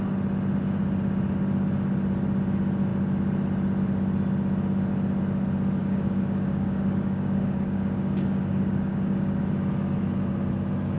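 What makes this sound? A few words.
diesel truck engine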